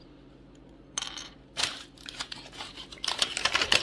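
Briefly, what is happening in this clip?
Small plastic building-brick pieces clicking and clattering as they are handled and fitted together.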